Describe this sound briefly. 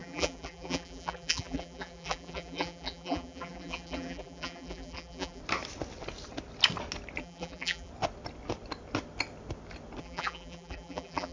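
A person chewing a mouthful of food close to the microphone.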